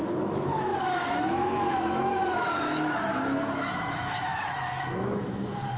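BMW E39 M5's 5.0 V8 drift car sliding sideways in a drift, its engine revs rising and falling with the throttle over the hiss of skidding tyres. The revs dip about five seconds in and climb again near the end.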